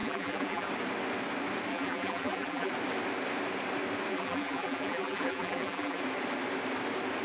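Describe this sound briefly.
Circular looms weaving yarn into tubular fabric, many running together: a loud, dense, unbroken mechanical clatter and hiss with a steady hum underneath.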